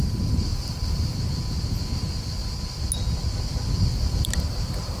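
Steady low outdoor rumble of wind and background noise, with a faint steady high hiss and a few light clicks a little past the middle.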